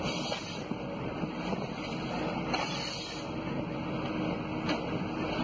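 Diesel engine of a Komatsu PC200F forestry harvester running steadily as the machine works, with a few sharp knocks, about one every two seconds.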